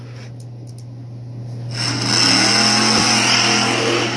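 A person imitating a monster truck engine with their mouth: a raspy, rumbling engine noise that starts about two seconds in and runs for about three seconds.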